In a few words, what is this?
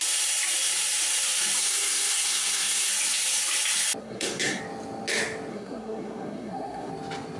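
faucet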